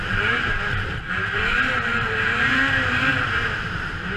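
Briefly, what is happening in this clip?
Racing snowmobile's engine at hard throttle, its pitch rising and falling again and again as the rider works the throttle through the course, over a steady rush of track and wind noise heard from onboard.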